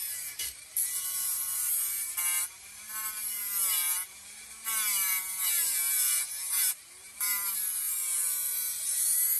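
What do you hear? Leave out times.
Dremel rotary tool on a flexible shaft spinning a sanding flap disc, grinding the sharp edges off the cylinder ports of an outboard engine block to chamfer them.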